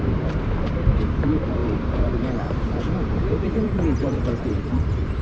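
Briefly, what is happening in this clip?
Steady low outdoor rumble with faint, indistinct voices talking now and then.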